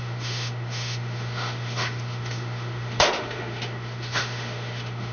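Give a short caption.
Scattered metal clinks and knocks as a puller and its long forcing bolt are fitted to the hub of a squirrel cage blower wheel, over a steady low hum.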